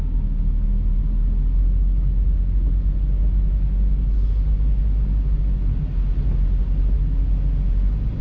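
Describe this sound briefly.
Car driving: a steady low engine and road rumble with a constant hiss of tyre and road noise.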